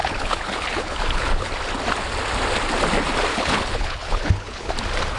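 Small wind-driven waves lapping and splashing against shoreline rocks, with wind buffeting the microphone as a steady low rumble.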